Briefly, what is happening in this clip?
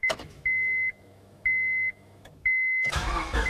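Honda Civic's engine cranked by the starter in three spells.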